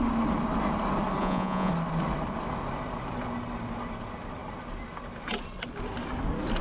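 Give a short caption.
Road traffic: motor vehicles passing.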